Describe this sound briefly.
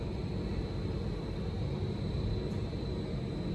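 Factory machinery running steadily: a dense mechanical din with a thin, steady high-pitched whine over it.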